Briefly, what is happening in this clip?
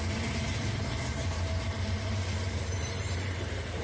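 The multi-chime air horn of a GE AC44i diesel-electric freight locomotive sounds the level-crossing signal: long, long, short, long. After it, the locomotives' diesel engines and the rolling grain wagons rumble heavily as the train passes.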